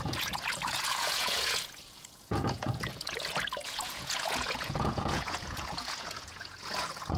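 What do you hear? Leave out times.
Water sloshing and splashing in a stainless steel bowl as hands wash cucumbers and leafy herbs, in irregular stretches with short pauses.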